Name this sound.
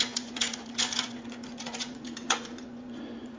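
utility knife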